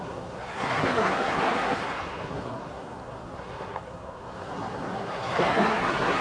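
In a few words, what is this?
ocean waves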